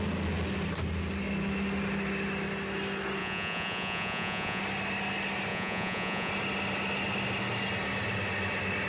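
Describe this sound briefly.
Hyundai Atoz's four-cylinder engine idling with the air conditioning switched on, recorded up close in the engine bay.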